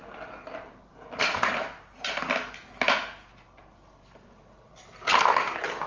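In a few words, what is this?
cat toy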